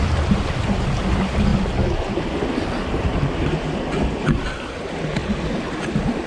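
Pond water rushing out through a freshly cut gap in the pond bank, a steady wash of running water, with one sharp click about two-thirds of the way through.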